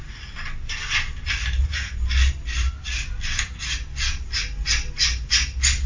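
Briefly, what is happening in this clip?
Rigid endoscope adapter being screwed onto a plastic phone-holder base.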